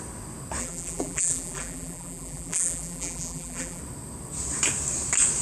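A child chewing a bite of a large raw apple close to the microphone: a few sharp, crisp crunches spaced a second or more apart, the loudest about one and two and a half seconds in.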